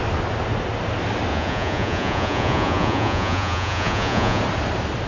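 Steady wind rumble on the microphone over the wash of ocean surf on the beach.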